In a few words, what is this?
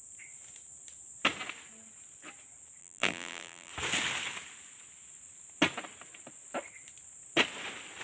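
harvesting sickle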